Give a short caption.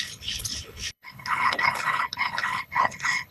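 Spices being ground by hand on a flat grinding stone: stone rubbing on stone in rough back-and-forth rasping strokes.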